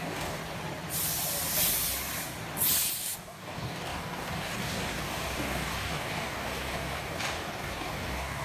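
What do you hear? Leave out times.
Short-cycle melamine laminating hot press running on a factory floor: a steady machine hum under constant plant noise.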